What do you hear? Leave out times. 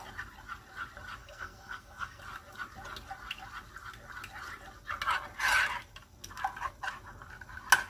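A metal whisk stirring lemon custard in a glass bowl, with quick scraping strokes and sharp clinks against the glass.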